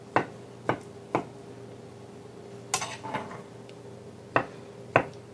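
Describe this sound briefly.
Kitchen knife slicing an avocado half against a wooden end-grain cutting board.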